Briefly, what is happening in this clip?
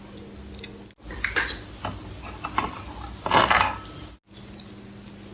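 A few faint clicks of metal tweezers in a plastic parts tray.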